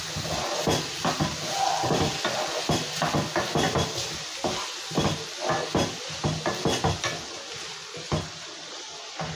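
Wooden spatula scraping and knocking against a kadai, stirring chopped onions and garlic as they sauté, over a steady sizzle of frying. The stirring strokes thin out near the end.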